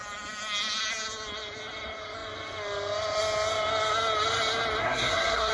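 Bonzi Sports 47 Skater RC boat's engine running flat out across the water, a steady high-pitched drone with a slightly wavering pitch. It grows louder from about halfway in.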